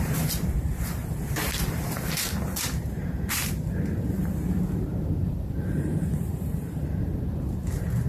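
A person walking with a handheld phone camera: about five short scuffs and clicks from footsteps and handling in the first four seconds, over a low steady background rumble.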